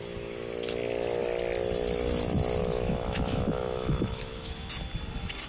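A motor's steady hum swells over a couple of seconds and then fades, holding one pitch throughout. A few short knocks and bumps sound in the middle.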